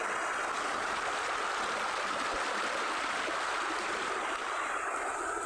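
Steady, loud rushing of running water, with no break.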